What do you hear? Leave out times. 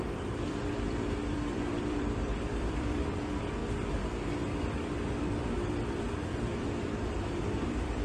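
A steady machine whir running throughout, with a low hum that wavers in and out underneath.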